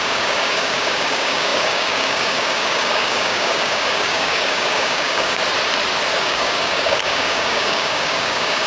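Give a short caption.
Steady rushing of a shallow stream.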